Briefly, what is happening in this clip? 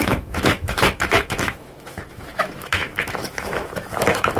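Red fox tearing a cardboard box with its teeth and paws.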